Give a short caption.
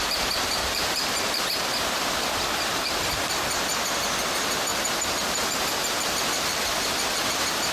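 Great spotted woodpecker nestlings begging inside the nest hole.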